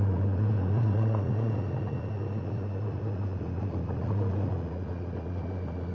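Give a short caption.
Motorcycle engine running under way with wind rush, its pitch rising and falling several times with the throttle.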